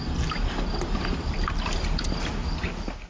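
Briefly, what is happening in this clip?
Outdoor riverside ambience.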